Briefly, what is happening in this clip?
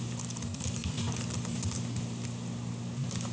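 Typing on a computer keyboard: an irregular run of key clicks, some louder than others, over a steady low hum.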